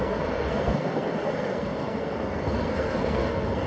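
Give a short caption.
Diesel engine of a loaded inland motor cargo barge running steadily as it passes, with the rush of water at its bow.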